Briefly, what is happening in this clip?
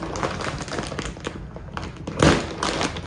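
Clear plastic packaging bag crinkling and rustling as it is handled and opened.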